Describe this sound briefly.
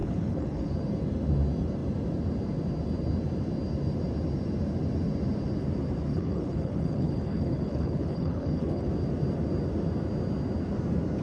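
Cabin noise aboard an Embraer ERJ-145 regional jet: a steady dense rumble and rush with high whining tones from its rear-mounted Rolls-Royce AE 3007 turbofans, the whine shifting a few times.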